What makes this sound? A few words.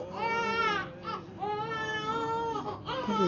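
baby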